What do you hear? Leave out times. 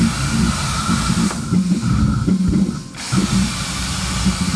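Plasma cutting torch on a PlasmaCam CNC table, cutting steel sheet: a loud, steady hiss over a buzzing hum.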